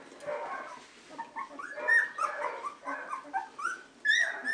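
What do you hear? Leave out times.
Two-week-old Labrador retriever puppies whimpering and squealing as they jostle to nurse.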